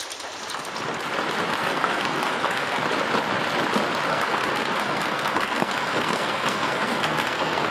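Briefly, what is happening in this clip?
Hail falling, a dense rapid patter of ice ticks.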